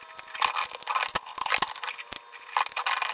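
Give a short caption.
3D-printed plastic support lattice being broken and peeled off a printed wheel: a dense, irregular run of small snaps, cracks and crackles.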